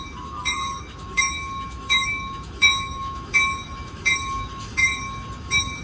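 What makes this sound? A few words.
train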